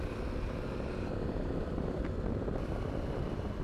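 Harley-Davidson Pan America motorcycle riding at highway speed, about 60 mph: a steady drone of its Revolution Max V-twin engine mixed with wind rumble on the microphone.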